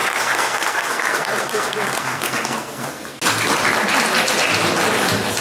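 Audience applauding, a dense patter of many hands clapping, with voices mixed in. The sound breaks off abruptly about three seconds in and picks up again.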